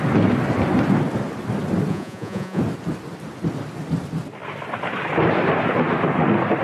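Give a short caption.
Thunderstorm: thunder rumbling over rain.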